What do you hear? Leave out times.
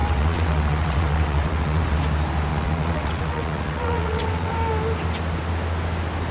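Outdoor ambience.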